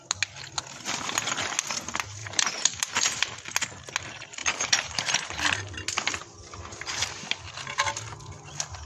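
Thin natural stone cladding slips being set and knocked into place: irregular hard clicks and knocks of stone against stone, board and trowel, with short bouts of scraping.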